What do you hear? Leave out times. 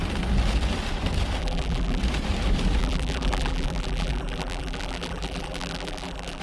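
Thunderstorm: steady rain throughout.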